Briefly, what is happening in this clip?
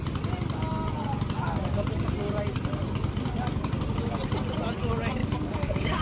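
Small 7 hp racing-boat engines running steadily at idle, a continuous low drone with a rapid fine pulse.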